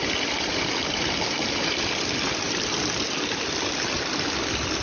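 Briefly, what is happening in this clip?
Steady heavy rain falling on wet ground and puddles, an even hiss with no letup.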